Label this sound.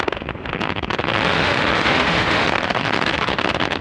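wind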